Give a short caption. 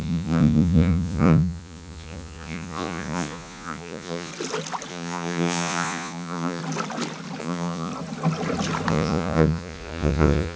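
Kayak paddling on a river: the paddle blades splash into the water and water swishes along the hull, rising and falling in uneven surges.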